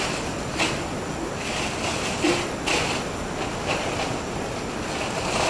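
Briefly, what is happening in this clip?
Thin plastic bags rustling and crinkling as they are handled at a counter, with a few sharp crackles.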